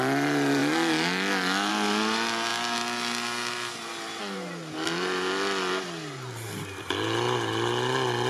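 Engine of a lifted ZAZ Zaporozhets off-road build revving up and down under load as it drives through deep sand; the pitch climbs and falls several times, dropping low about halfway through.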